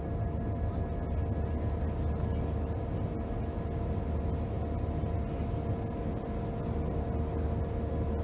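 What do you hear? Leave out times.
Jet airliner engines droning steadily, heard from inside the cabin: a low rumble with a few steady whining tones on top.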